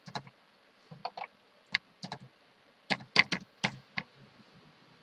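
Typing on a computer keyboard: about a dozen separate keystrokes in short, uneven runs, entering a short word.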